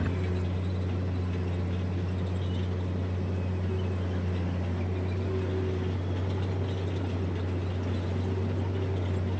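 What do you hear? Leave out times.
Bulldozer's diesel engine running at steady revs, a low, even drone that does not let up.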